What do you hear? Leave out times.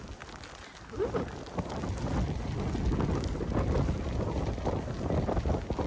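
Strong wind buffeting the microphone.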